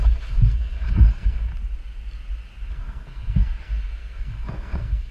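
Dirt bike going down in sand with its engine silent: scattered thuds and knocks as it slides and falls over, the loudest about a second in, over a low wind rumble on the helmet camera. The sound fades toward the end.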